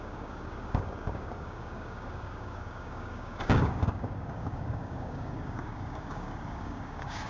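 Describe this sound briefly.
Aerial fireworks shells bursting at a distance: sharp booms at irregular intervals.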